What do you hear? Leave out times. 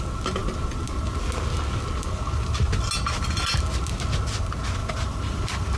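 Wood campfire crackling, with irregular sharp pops and snaps.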